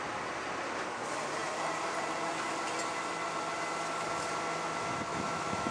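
Rear-loader garbage truck running at the kerb. About one and a half seconds in, a steady hydraulic whine starts as the rear bin lifter works, with a few light knocks.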